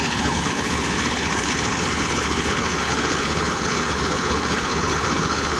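Combine harvester running at working speed: a steady, loud engine and machinery noise with no breaks or changes.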